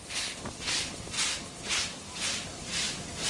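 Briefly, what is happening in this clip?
Steam locomotive B1A No. 251 working under steam.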